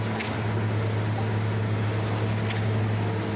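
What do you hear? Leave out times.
Small engine on a wheeled concrete-pour machine running steadily, a constant low hum.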